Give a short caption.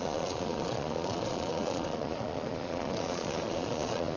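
Benchtop oscillating edge belt/spindle sander running steadily as a wooden template is sanded against it, with a faint motor hum under the sanding.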